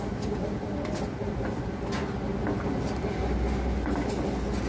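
Wooden spatula stirring and scraping a wet spice paste around a metal kadai, a few short scrapes and taps over a steady low hum.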